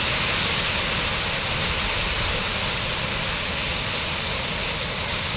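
Ocean surf washing onto a beach as a steady, even rush of noise, with a low rumble of wind on the microphone.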